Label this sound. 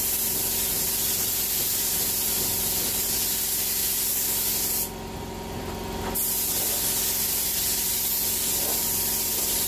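spray gun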